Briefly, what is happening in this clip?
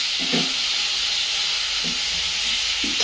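Chicken pieces frying in a metal kadai.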